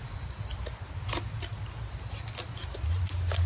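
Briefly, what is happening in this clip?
Bow drill being worked: the bow's cord drives a wooden spindle back and forth on a fireboard, its top turning in the divot of a stone used as the bearing block, being tried out for the job.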